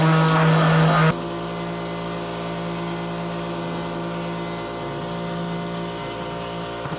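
An electric power tool's motor running flat out after spinning up, for cutting holes, then cutting off abruptly about one and a half seconds in. A quieter, steady hum of several held tones follows.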